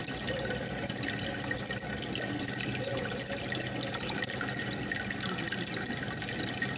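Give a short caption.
Aquarium water bubbling steadily as a stream of air bubbles rises through the tank, with many fine pops and trickles and a steady low hum underneath.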